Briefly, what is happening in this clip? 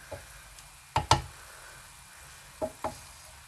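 Wooden spoon stirring cooked biryani rice in a metal pot, knocking and scraping against the pot's side.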